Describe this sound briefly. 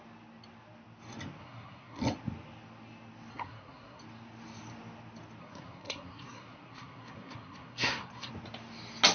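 Marking knife scraping and clicking along a scribed line on the top edge of a wooden vise chop, a few light strokes spread apart.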